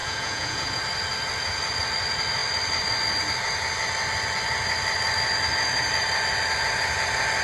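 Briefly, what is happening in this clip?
Onboard sound of an HO-scale Athearn RTR SD40R model locomotive: a small speaker playing a steady diesel engine sound, with a steady whine on top. It grows gradually louder as the locomotive comes closer.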